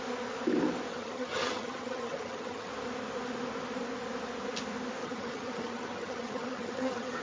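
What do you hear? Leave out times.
A honey bee colony buzzing in a steady hum as its comb is cut out and moved into a hive box.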